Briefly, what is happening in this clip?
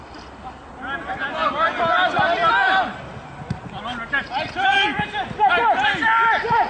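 Footballers shouting and calling to one another across the pitch during play, in several bursts of raised voices with short lulls between.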